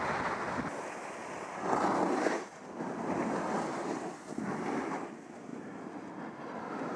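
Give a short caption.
Wind buffeting the microphone of a skier's camera while skiing downhill, with skis hissing and scraping over packed snow.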